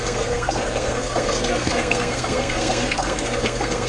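Water trickling and splashing from an aquarium siphon hose as it draws debris out of the tank and drains it into a bucket, steady throughout with small scattered ticks.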